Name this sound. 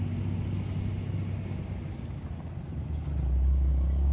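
truck engine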